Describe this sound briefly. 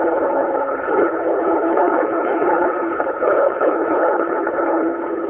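FM radio receiver audio from the 27.405 MHz CB duplex repeater channel: steady hiss and hash with several steady whistling tones through it, a weak or noisy signal with no readable voice.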